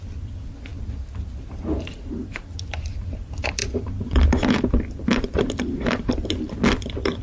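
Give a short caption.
Close-miked biting and chewing of a chocolate-coated ice cream bar.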